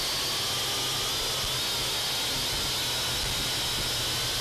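UDI U842 Falcon quadcopter's motors and propellers whining loudly into its onboard camera's microphone over a heavy rush of prop wash. Several high whines waver in pitch as the throttle shifts.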